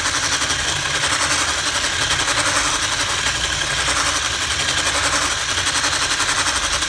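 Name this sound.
electric whisk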